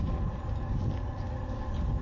scary residential plaza, armory square